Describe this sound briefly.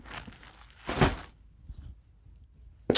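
Clear plastic bag holding skeins of yarn rustling and crinkling as it is handled and set aside.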